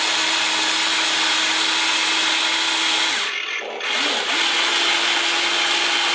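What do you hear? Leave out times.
Amewi ACV730 V3 RC tracked excavator running with its sound module on: the small electric drive motors and metal gearboxes whine under the module's effects from the model's speaker. It runs in loud stretches with a few brief pauses, and the pitch changes as different functions start and stop.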